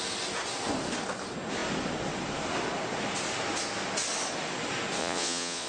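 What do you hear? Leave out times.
Car-factory machinery running: a steady mechanical din from conveyors and production machines, with frequent metallic clanks and knocks.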